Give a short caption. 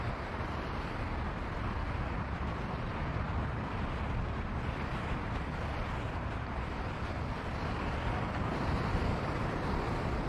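Wind blowing across the microphone with ocean surf washing in the background: a steady noise with no pauses.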